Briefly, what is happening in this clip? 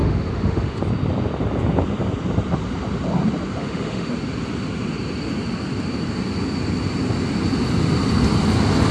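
Electric locomotive of class EP07 hauling a passenger train past along the platform.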